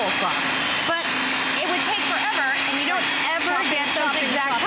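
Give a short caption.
NutriBullet Veggie Bullet electric food processor's motor running steadily with a constant hum while its shredding blade shreds cabbage fed down the chute.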